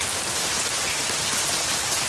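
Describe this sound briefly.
Heavy rain pattering steadily on a roof, gradually growing louder.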